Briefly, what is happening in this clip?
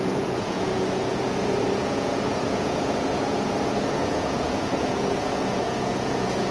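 Cabin sound of a NABI 31-LFW CNG transit bus under way: the Cummins L Gas engine and ZF automatic transmission running steadily, with a few faint tones slowly rising and falling as the speed changes, over road and air-conditioning noise.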